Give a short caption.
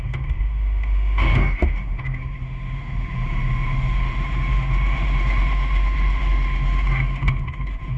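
Small dirt bike engine revving up and holding high revs.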